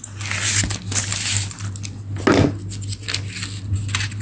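White tulle flower petals rustling and crinkling as they are handled, folded and pressed together by hand during hot-gluing, with one sharp knock about halfway through.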